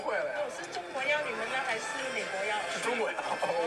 Hartford Rd, New Britain, CT 06053美国 - Korean Restaurant
This is recorded from a Korean restaurant in Hartford, CT, USA. There are some Chinese students having dinner here. They are discussing about their vacation plan and college situation while enjoying their food. This is recorded by iPhone 12. The sound of students is very cleared.
Connecticut, United States, 8 January 2022